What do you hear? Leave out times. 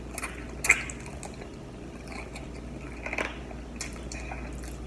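Close mouth sounds of a person eating chicken wings by hand: chewing, lip smacks and scattered wet clicks.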